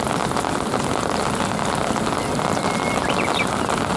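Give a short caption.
Steady rain falling on a shallow river's surface, a dense even hiss of small drops.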